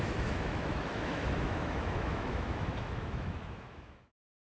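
Wind buffeting the microphone: a steady, rumbling rush with gusty low flutter, which fades out and stops about four seconds in.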